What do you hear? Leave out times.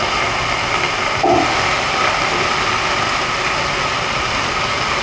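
Sliced potatoes frying in oil in a pan, a steady sizzle.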